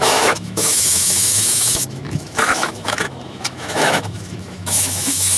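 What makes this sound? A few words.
airbrush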